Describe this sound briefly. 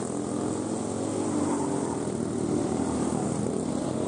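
Several 5 hp Briggs & Stratton Raptor go-kart engines running in a race, their pitch rising and falling over and over as the karts lap the oval.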